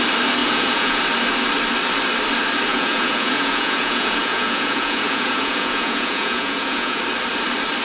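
Analog television static: a loud, steady hiss from an old TV set receiving no signal. It cuts in suddenly and slowly dies down near the end.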